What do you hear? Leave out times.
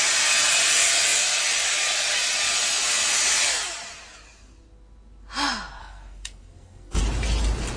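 Hot air brush styler blowing steadily.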